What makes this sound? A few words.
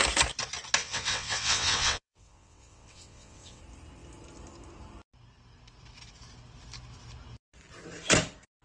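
whisk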